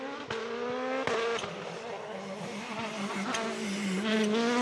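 Hyundai i20 rally car's turbocharged four-cylinder engine running hard under acceleration, its pitch climbing slowly, with a few sharp cracks along the way.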